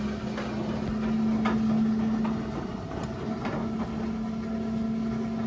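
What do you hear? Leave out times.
Front-loading washing machine on its rinse cycle: a steady motor hum as the drum turns the wet laundry, swelling and easing.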